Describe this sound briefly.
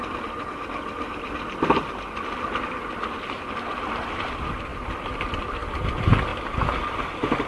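Gearbox of an ox-driven water pump turning with a steady mechanical whir and whine.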